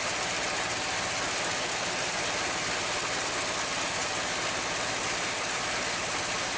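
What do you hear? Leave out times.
Sawmill saw and its engine running loudly and steadily as a mahogany log is fed into it by hand, an even mechanical drone with no breaks.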